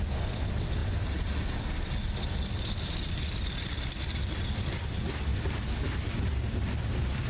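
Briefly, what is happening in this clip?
Hopper cars of a CSX Herzog rock train rolling past at a steady pace: a continuous low rumble of steel wheels on rail.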